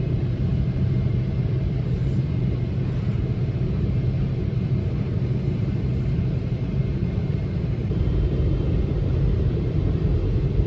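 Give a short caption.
Steady low cabin drone of a Boeing 777-300ER on approach: its GE90 engines and the airflow over the fuselage, heard from a window seat.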